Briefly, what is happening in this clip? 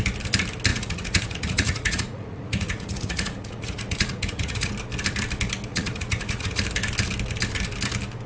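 Fast, continuous typing on a custom 60% mechanical keyboard with 67 g Zealios tactile switches and DSA Granite keycaps: a dense run of keystroke clicks that breaks off briefly a few times.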